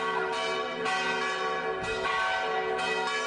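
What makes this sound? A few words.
church bell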